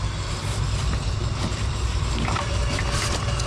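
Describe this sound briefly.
Zetor 25K tractor's two-cylinder diesel engine idling steadily, with occasional sharp clicks.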